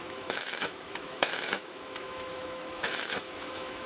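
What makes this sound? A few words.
welding and grinder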